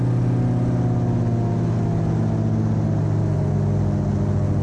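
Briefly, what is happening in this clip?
Airboat's big-block engine and propeller running hard under way, a steady drone whose pitch rises and falls slightly as the throttle shifts.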